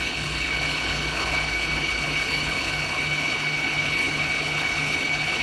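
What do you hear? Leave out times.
Electric parking brake motor on the rear brake caliper of a 2015 Mercedes A180 running steadily.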